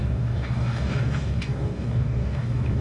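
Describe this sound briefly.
Steady low background hum with quiet eating sounds over it.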